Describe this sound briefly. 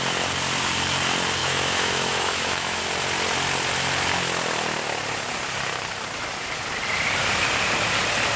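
Ilyushin Il-14T's Shvetsov ASh-82T fourteen-cylinder radial engine running on the ground after start-up, its propeller turning.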